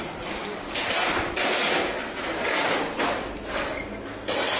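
Polished black granite strip scraping and sliding against gritty brick and stone in about six short, rasping strokes as it is shifted into place.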